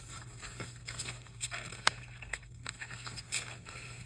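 Paper and envelope pages being handled: soft rustling with scattered light clicks and taps, and one sharper tap about two seconds in.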